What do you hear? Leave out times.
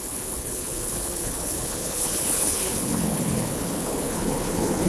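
SEPTA Regional Rail electric commuter train pulling in beside the platform and stopping.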